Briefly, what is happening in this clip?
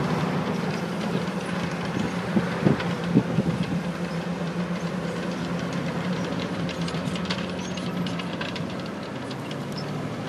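Diesel engine of a Mercedes-Benz Actros 4140 dump truck running steadily as the loaded truck drives on a dirt site road, with a few short knocks.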